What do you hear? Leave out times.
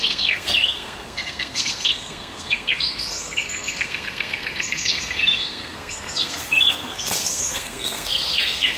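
Nightingale singing: varied phrases of fast repeated notes and trills, broken by short pauses, with other birds calling among them.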